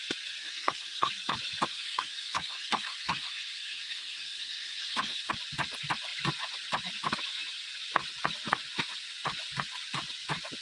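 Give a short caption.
Chef's knife slicing red chillies on a wooden cutting board.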